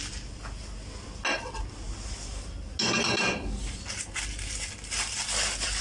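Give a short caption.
Kitchen handling noise while marinated chicken is moved from a stainless steel mixing bowl onto a plastic bag.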